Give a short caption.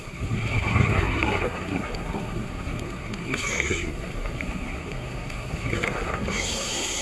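Scuba diver's regulator breathing heard underwater.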